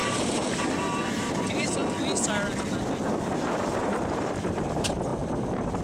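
Car engines running as an ex-police interceptor sedan and another car race round a dirt field track at a distance, largely covered by wind buffeting the microphone.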